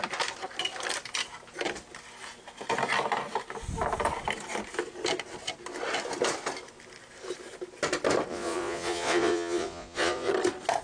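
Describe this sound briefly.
Hands handling the circuit boards, wiring and metal chassis of an Osborne 1 computer: scattered clicks, rattles and knocks, with several dull thumps spread through.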